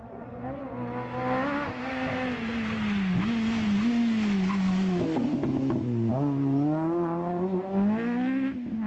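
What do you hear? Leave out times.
Rally car engine at full throttle on a gravel stage, its pitch climbing and dropping again and again with gear changes and lifts.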